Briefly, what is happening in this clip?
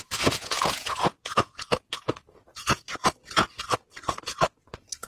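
Crushed ice crunched and chewed between the teeth close to the microphone.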